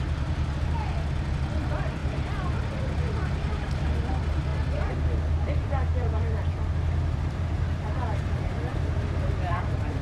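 Engines of slow-moving vintage parade vehicles running at low speed as they pass: a steady low hum with no revving. Bystanders talk quietly over it.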